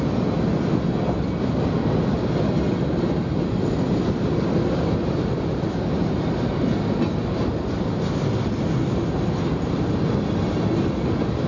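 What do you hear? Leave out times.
Freight train of loaded covered hopper cars rolling steadily past on the nearest track: a continuous noise of steel wheels running over the rails and joints.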